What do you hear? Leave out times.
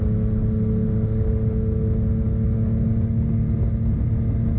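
Yamaha three-cylinder motorcycle engine running on the road.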